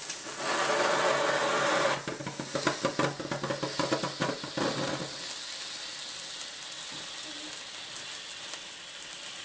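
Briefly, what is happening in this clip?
A sparkler fountain candle catching light and spraying sparks.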